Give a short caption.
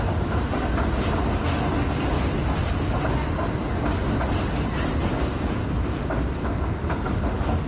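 Subway train running along the track.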